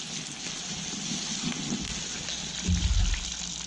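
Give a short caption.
Beaver meat cooking in a cast-iron pan over a log fire: a quiet simmering hiss with scattered sharp pops and crackles.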